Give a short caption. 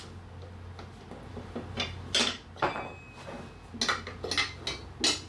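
Steel tire levers knocking and clinking against a motorcycle's cast-alloy rear rim as the tire bead is pried over the rim edge: irregular sharp metallic clanks, some ringing briefly, over a steady low hum.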